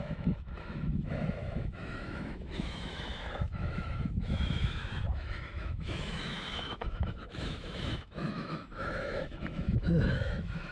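A man panting hard, with quick, loud breaths about twice a second: he is out of breath from climbing a short, steep rock pinnacle.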